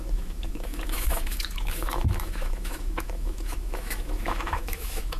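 Hubba Bubba bubble gum being chewed close to a clip-on microphone: irregular small clicks from the mouth, with a couple of soft low thumps about one and two seconds in.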